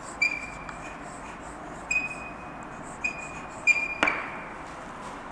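Chalk writing on a blackboard, squeaking in four short high-pitched strokes, then one sharp tap of the chalk on the board a little past four seconds in.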